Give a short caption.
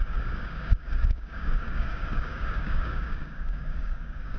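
Wind rushing and buffeting over a camera microphone while skiing downhill, with the hiss of skis sliding on packed snow.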